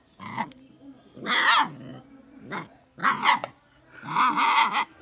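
A puppy barking repeatedly, about six short barks spaced roughly a second apart.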